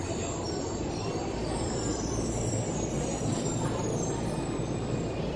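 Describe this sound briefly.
Tokyo Metro subway trains moving through underground stations: a steady, dense rumble of running trains and wheels on rail.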